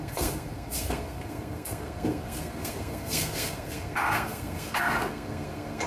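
Scattered knocks and clatters, about six over the few seconds, the loudest two about three and a half and four and a half seconds in, over a faint steady hum.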